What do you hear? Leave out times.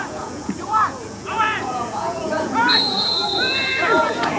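Shouts from footballers on the pitch.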